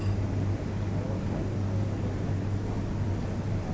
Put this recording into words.
one minute for this corner: Ribniška ulica 9